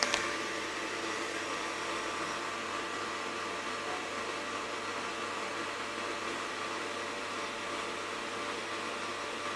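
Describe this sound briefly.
Steady fan-like whooshing noise with a faint low mains hum.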